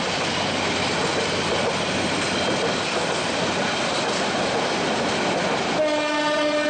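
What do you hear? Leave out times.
Diesel-hauled passenger train passing close by.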